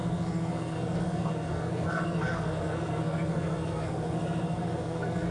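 Quadcopter's four brushless motors running with a steady hum, while crows caw repeatedly around it, two louder caws coming a little over one and a half seconds in.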